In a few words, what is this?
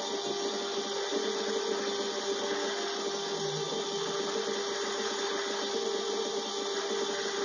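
metal lathe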